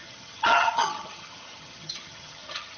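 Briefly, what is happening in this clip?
A small dog barking, a few short barks scattered through.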